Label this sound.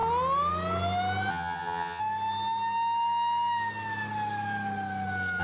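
siren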